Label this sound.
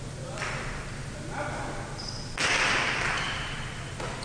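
jai alai ball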